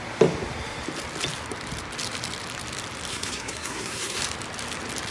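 A sharp knock under half a second in, then the uneven crinkling rustle of a clear plastic bag being handled and opened, with chrome riser parts inside it.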